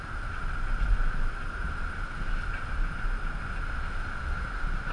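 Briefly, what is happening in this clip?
Wind buffeting the microphone of a body-mounted camera, a low rumble that gusts up and down, with a steady high-pitched tone alongside.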